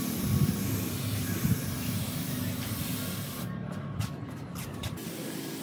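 Compressed-air gravity-feed spray gun hissing steadily as it sprays finish onto pine wood. About three and a half seconds in, the hiss breaks off several times in quick short gaps, then carries on a little quieter.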